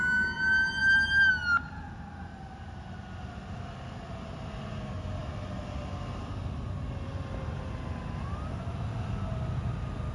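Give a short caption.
Fire engine and rescue truck sirens wailing, each cycle rising quickly and falling slowly.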